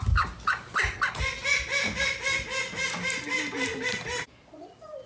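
Call duck hen quacking in a rapid run of loud, repeated quacks that stops about four seconds in.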